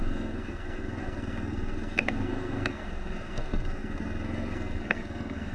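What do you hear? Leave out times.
ATV engine running steadily as the four-wheeler rides a bumpy dirt trail, with scattered knocks and rattles from the ride.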